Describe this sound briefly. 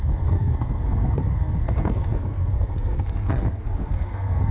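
Wind buffeting the microphone of a bike-mounted camera on a fast road-bike descent, with steady road and tyre rumble. Frequent sharp knocks come through as the bike runs over bumps.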